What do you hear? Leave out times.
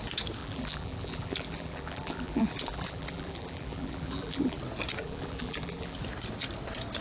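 Close-up eating sounds: soft wet chewing and sharp lip smacks as several people eat soft rice cakes, with a few faint closed-mouth hums.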